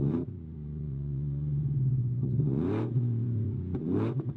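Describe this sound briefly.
Whipple-supercharged 5.0 L Coyote V8 of a Ford F-150 idling through an MBRP aftermarket exhaust, loud and steady, with about six quick blips of the throttle that rise and fall back to idle.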